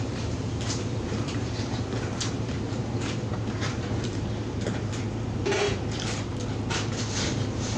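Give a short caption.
Small clicks, crackles and rustles of people eating and drinking at a table, over a steady low hum.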